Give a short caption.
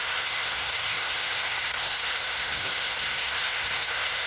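Shredded cabbage, bell peppers, carrots and peas sizzling in oil in an open pan as a steady hiss. A few light knocks come from the spatula against the pan as the vegetables are stirred.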